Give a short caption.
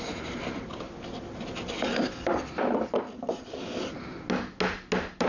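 Wooden blocks being handled and rubbed on a workbench.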